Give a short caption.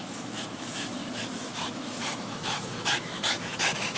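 Boston terrier panting and licking a rubber exercise ball.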